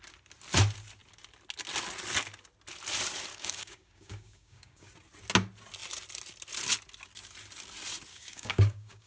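Tissue paper rustling and crinkling in irregular bursts as a cardboard shoebox is opened and a running shoe is unwrapped. Three sharp knocks with a dull thud come through, the loudest near the end.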